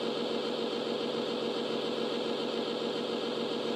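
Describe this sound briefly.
Radio-controlled model airport fire truck running with a steady, unchanging mechanical hum while its roof water cannon sprays a continuous jet.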